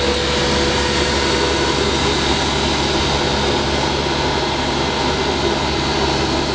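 Compact street sweeper running close by: a steady whine from its engine and suction fan over a hiss, as its rotating side brush sweeps the paving stones.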